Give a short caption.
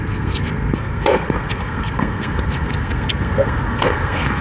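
Tennis ball struck hard with a racket in a series of overhead smashes.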